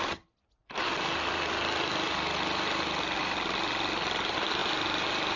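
Cordless reciprocating saw cutting through a tree branch, running steadily at speed. It stops for about half a second shortly after the start, then runs again until just before the end.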